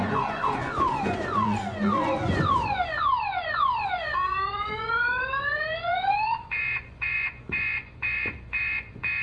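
Car-alarm-style siren from an alarmed plastic food container. It cycles through repeated falling whoops, then a few rising sweeps, then a loud on-off beep about twice a second for the last few seconds.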